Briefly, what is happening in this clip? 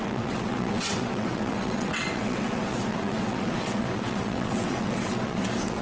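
A brush spreading melted butter over the crust of a baked loaf.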